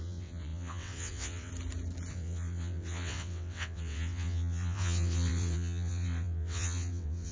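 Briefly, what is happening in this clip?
A steady low engine-like drone that swells and eases, with crisp crackling rustles of radish leaves being brushed and handled; the leaves sound almost like plastic.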